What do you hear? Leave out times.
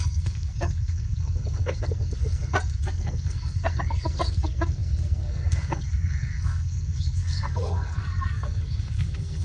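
Chickens clucking, hens and a rooster.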